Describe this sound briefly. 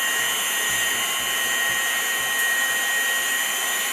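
Coal forge blower running steadily, forcing air into the coal fire to raise the heat: a rush of air with a steady high whine over it.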